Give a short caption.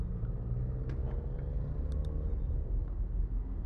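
Steady low wind rumble on the microphone of a moving bicycle, mixed with city car traffic.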